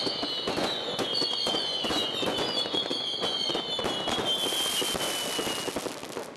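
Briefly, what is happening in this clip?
Consumer fireworks going off: a ground-lit firework shooting stars into the air amid dense, continuous crackling and popping.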